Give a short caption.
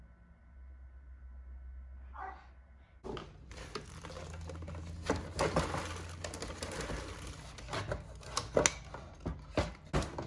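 Wooden bird feeder being handled and tipped over a trash can, making a busy run of clicks, knocks and rustling as its old contents are emptied into the bin.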